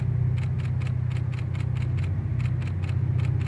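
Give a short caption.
Diesel locomotives of an approaching freight train, a low engine rumble growing steadily louder.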